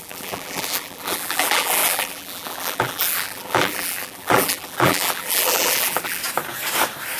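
Acrylic paint palette being wiped clean by hand, a soft rubbing scrape with several sharp knocks and taps on the table.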